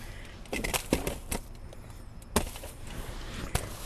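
Plastic trash bags and cardboard boxes rustling and knocking as they are shifted and poked with a grabber inside a dumpster: a string of irregular sharp knocks and crinkles.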